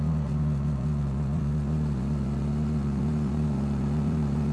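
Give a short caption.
Benelli TNT 125's single-cylinder four-stroke engine through its stock exhaust while riding.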